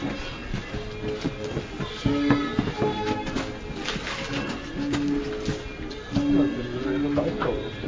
M.Lampis Sardinia - children playing with bells